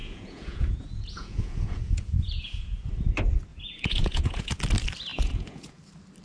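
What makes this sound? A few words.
bird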